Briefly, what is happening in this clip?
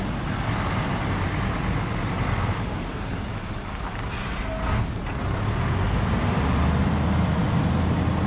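MAN 19.343 tipper truck's six-cylinder diesel engine running as the truck drives slowly and turns.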